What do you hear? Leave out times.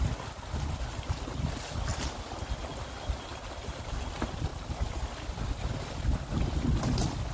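Water sloshing and splashing around a person wading and pulling sticks out of a beaver dam, with a low wind rumble on the microphone.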